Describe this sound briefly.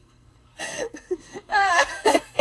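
A young woman laughing: a quick run of short giggles.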